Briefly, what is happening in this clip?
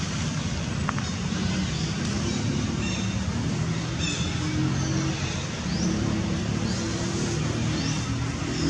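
Steady outdoor background noise: a continuous low rumble like distant traffic, with faint high chirps now and then.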